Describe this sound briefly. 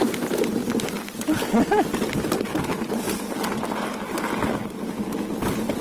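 Steel hardtail mountain bike ridden over a rocky trail. The tyres crunch over stones, with frequent knocks and rattles from the bike, and wind buffets the handlebar camera's microphone.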